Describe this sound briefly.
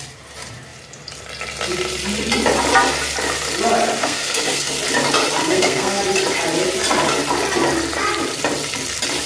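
Onion and whole spices sizzling in hot oil in a pressure cooker pot while a spoon stirs and scrapes the metal.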